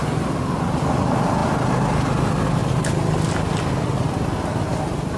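Steady low rumble of a running motor, with a few faint sharp clicks about halfway through.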